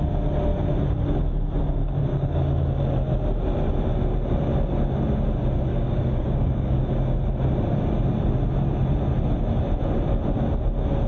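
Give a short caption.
A car driving along, its engine note rising and falling several times as it speeds up and slows, over a steady deep rumble of road and wind noise.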